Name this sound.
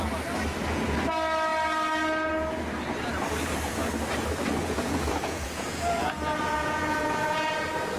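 train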